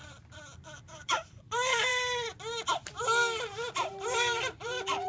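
Newborn baby crying: a few faint whimpers first, then from under two seconds in a run of loud, short wails that rise and fall in pitch, the last one held a little longer.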